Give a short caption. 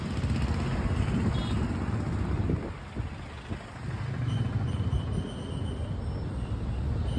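Busy road traffic: a bus and auto-rickshaws passing with a continuous engine rumble.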